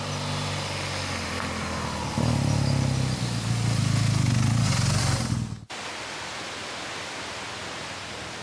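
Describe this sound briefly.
BMW R1200GS's air/oil-cooled boxer twin running as the bike rides toward and past the microphone, the engine note swelling in two passes.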